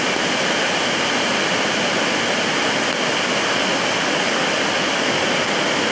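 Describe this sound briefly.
Steady rushing of the upper Asón's waterfalls and river running high in flood, starting a moment in.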